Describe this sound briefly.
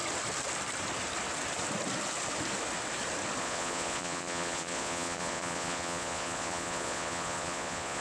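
Steady rush of river water pouring over a small rapid.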